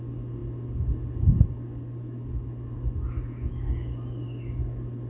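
A steady low hum with an uneven low rumble underneath and a dull thump just under one and a half seconds in.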